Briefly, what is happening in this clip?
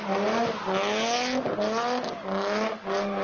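Nissan 350Z's V6 engine revving hard while the car spins donuts, its pitch rising and falling over and over with tires screeching against the asphalt.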